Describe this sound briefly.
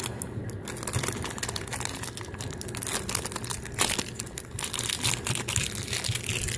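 Thin clear plastic bag crinkling as fingers work a small toy figure out of it.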